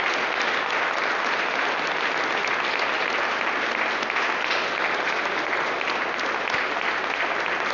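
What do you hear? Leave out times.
Applause from a chamber full of legislators.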